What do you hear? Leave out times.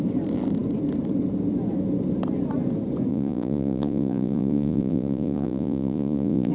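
Cabin noise inside an Embraer 195 airliner as it taxis: a steady hum of the idling turbofan engines and cabin air, with a few faint clicks.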